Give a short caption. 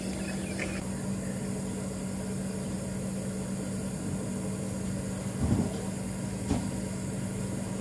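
A hooked tilapia splashing now and then at the surface while it is played on a pole, over a steady low hum.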